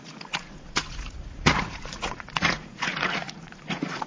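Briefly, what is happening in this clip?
Boot kicking and scraping rocks and mud away from the mouth of a culvert pipe.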